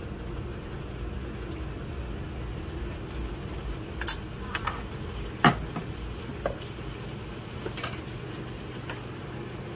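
A few light clinks and taps of kitchen utensils, the sharpest about five and a half seconds in, as spice powders are added to fish for marinating, over a steady hum.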